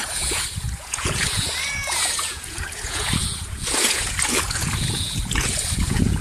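Shallow water sloshing and splashing around legs as people wade through it, with wind rumbling on the microphone that grows stronger near the end. A faint, brief high call sounds about two seconds in.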